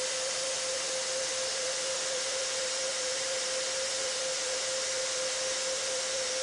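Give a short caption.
Parkside portable bandsaw spinning up and running steadily with a high motor whine as its blade cuts through a brass threaded tube.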